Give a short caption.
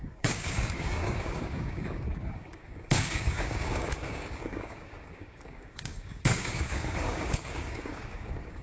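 Aerial firework shells bursting in a finale barrage.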